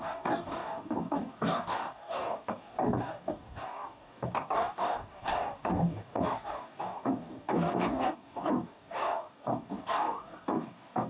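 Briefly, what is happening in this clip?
Quick, irregular clicks and clinks of the metal plates on small spin-lock dumbbell bars, shaken with each punch while shadow boxing, over the man's breathing.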